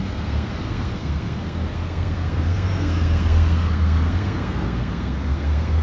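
Steady low rumble of distant road traffic, swelling a little about three seconds in.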